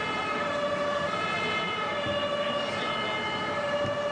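Two-tone fire engine siren from a radio-controlled model fire truck, alternating between a higher and a lower note, over a steady din of background noise.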